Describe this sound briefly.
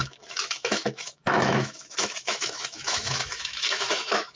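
Plastic and cardboard packaging crinkling and tearing in irregular rough bursts as a box of trading cards is opened.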